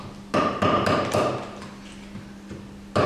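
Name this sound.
mallet and chisel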